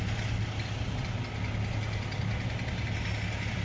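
An engine idling, a steady low hum that holds level throughout.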